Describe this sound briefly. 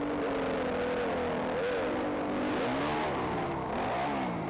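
Dirt bike engine revving hard, its pitch climbing and dropping again and again through acceleration and shifts.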